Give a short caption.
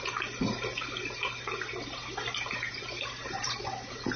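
Samosas deep-frying in hot oil.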